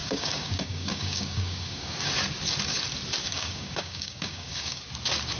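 Machete chopping into a felled banana trunk: about ten sharp, irregularly spaced chops as the soft, fibrous stem is cut into pieces.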